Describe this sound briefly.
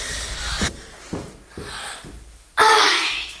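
A man taking long, heavy, gasping breaths, shaken after waking from a nightmare.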